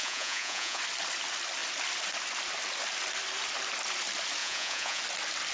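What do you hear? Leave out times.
Steady splashing and trickling of shallow fountain water, with many small splashes as a Samoyed wades through it on its paws.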